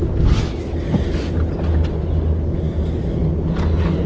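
Boat engine running steadily at idle, a low even hum, with wind on the microphone and two short hissy swishes about half a second and one and a half seconds in.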